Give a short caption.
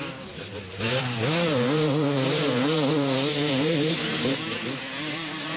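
250cc motocross bike engines racing at high revs, the pitch wavering up and down with throttle and gear changes.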